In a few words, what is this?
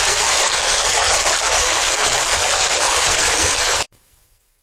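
creek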